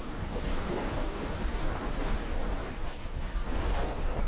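Strong wind buffeting the microphone: a loud, gusty low rumble.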